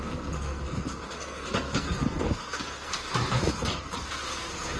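Rear-loading garbage truck's engine running with a steady low hum, with two spells of clattering and knocks about one and a half and three and a half seconds in as rubbish is loaded into it.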